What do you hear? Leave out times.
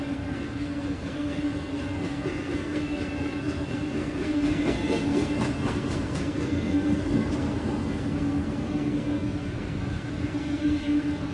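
Union Pacific double-stack intermodal freight train, its container well cars rolling past at speed: a steady rumble with a constant hum.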